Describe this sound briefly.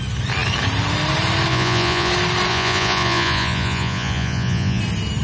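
Corded electric drill spinning up and boring a hole through a motorcycle's plastic body panel.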